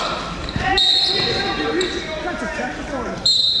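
Referee's whistle blown twice, once about a second in and again near the end, with a short steady shrill tone each time, over gym crowd and court noise. The whistle stops play for a technical foul.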